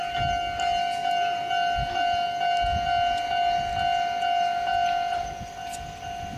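Railway level-crossing warning bell ringing in an even repeating beat of about two rings a second as the crossing closes. It drops in loudness about five seconds in.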